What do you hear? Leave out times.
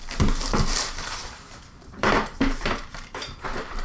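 Hockey card packs being ripped open: wrappers tearing and crinkling in repeated bouts, with sharp clicks of cards and cardboard being handled in between.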